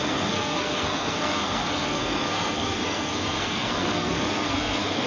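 CNC PVC profile bending machine running: a steady blowing hiss with a faint hum underneath as the profile is drawn around the bending rollers.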